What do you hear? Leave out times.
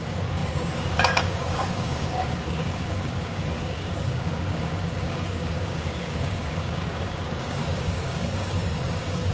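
Butter melting and sizzling gently in a nonstick frying pan on a gas burner, over a steady low rumble. A spatula clicks against the pan a few times.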